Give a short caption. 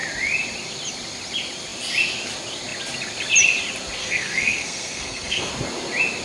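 Birds calling again and again, short chirps with quick down-and-up glides, over steady outdoor background noise, with a few brief rushes of noise.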